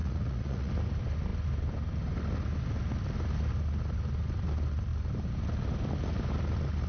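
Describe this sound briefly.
Cockpit noise of a single-seat turbine-powered experimental helicopter in steady forward flight: a constant loud, low drone from the rotor and engine.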